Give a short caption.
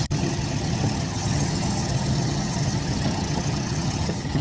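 Tractor diesel engines running hard under load as a tractor pulls a soil-laden trailer through mud.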